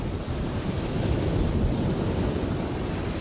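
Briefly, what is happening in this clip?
Ocean surf breaking: a steady rushing wash of white water that swells and eases a little.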